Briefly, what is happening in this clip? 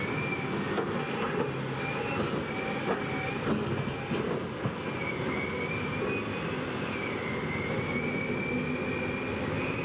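Heavy diesel machinery running steadily as a Liebherr R980 SME excavator loads a CAT 773B quarry truck with limestone.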